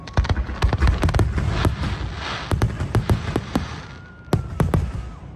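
Aerial fireworks bursting: a rapid run of sharp bangs, with crackling from the bursting stars about one and a half to two and a half seconds in.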